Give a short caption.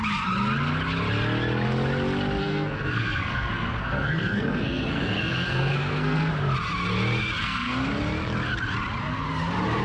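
A car doing donuts: its tires screech without a break while the engine revs up and down over and over.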